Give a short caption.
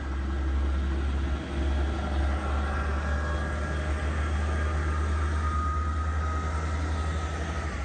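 Great Western Railway Class 158 diesel multiple unit pulling away and passing over the level crossing.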